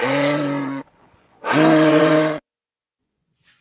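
Two long, low, moose-style lowing calls, each about a second and held at a steady pitch, with a short gap between; the second cuts off abruptly into silence.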